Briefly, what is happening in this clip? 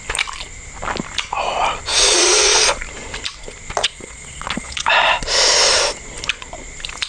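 Close-miked eating of river lobster and spicy noodles.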